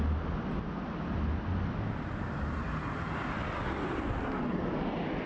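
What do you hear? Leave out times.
Steady outdoor rush of wind and surf with a motor vehicle's engine going past, its pitch rising and falling, and wind buffeting the microphone.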